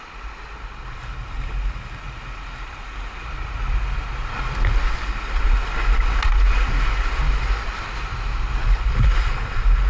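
Whitewater rapid rushing around a packraft, heard up close with a low rumble on the microphone, growing louder about three and a half seconds in as the raft drops into the rapid. A few sharp knocks or splashes break through, the loudest a little past the middle.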